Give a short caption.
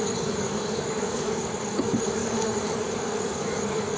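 Steady hum of a honeybee colony buzzing over an open hive.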